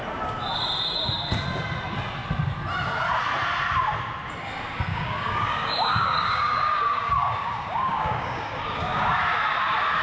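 Volleyballs thumping off hands and the hard gym floor, echoing through a large gymnasium, with a few sharp strikes standing out. Voices call and chatter throughout.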